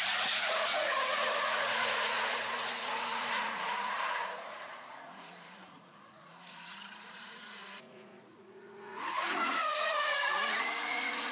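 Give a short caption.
Drift cars sliding through a corner one after another: tyres screeching as they skid, over engines revving up and down hard. There are several loud passes that swell and fade away.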